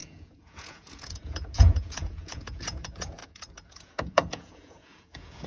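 A hand screwdriver working the mounting screws at the base of a shower pump: scattered clicks, taps and scrapes of metal, with a heavy knock about two seconds in and a sharp tap a couple of seconds later.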